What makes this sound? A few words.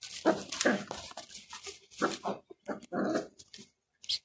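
puppy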